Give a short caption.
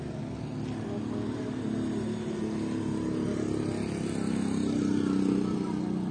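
Street traffic with a vehicle engine running.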